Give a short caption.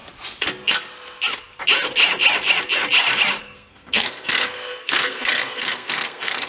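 Cordless impact wrench run in short bursts on the nuts of an exhaust pipe clamp, a rattling hammer of clicks that loosens them off the bolts.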